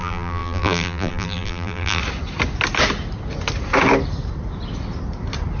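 Hollow white PVC fence pickets and rails knocking and clicking against each other as they are handled and sorted in their cardboard box: a handful of separate sharp knocks and scrapes, the loudest a little past a third of the way in.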